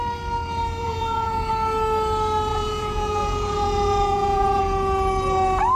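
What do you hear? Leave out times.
Fire truck siren in a parade. The wail falls slowly in pitch and is pushed back up a few times, mixed with bursts of rapid rising whoops.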